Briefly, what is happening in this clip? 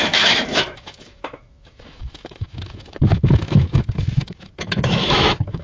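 Intermittent handling noises on a steel frame: short bursts of knocks, rustles and scrapes with silent breaks between them.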